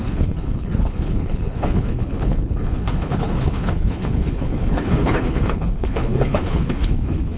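Railway passenger carriage running at speed, its wheels rumbling and clattering over the rail joints, heard from an open carriage window.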